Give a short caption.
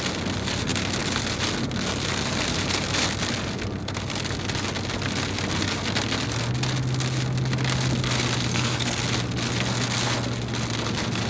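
Dense, steady rain and wind noise on a moving car, heard from inside the cabin. Underneath runs a low hum from the car that steps up in pitch a few times.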